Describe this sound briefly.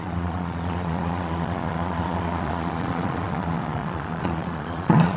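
Blended watermelon juice trickling through a plastic strainer into a glass bowl, a steady pouring and splashing.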